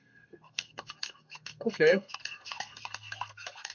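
A spoon stirring strawberry syrup into milk in a cup, making a run of quick light clicks and scrapes against the cup's side.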